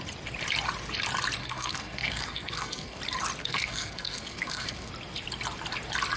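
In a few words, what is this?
pouring coolant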